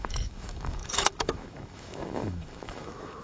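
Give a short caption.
Wind rumbling on the microphone.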